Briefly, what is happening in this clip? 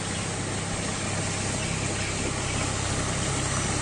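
A wooden fishing boat's engine running steadily with a low, even hum, growing louder as the boat comes closer.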